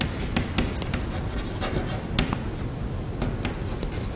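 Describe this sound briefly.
Chalk writing on a chalkboard: a run of irregular sharp taps and short scrapes as letters are written.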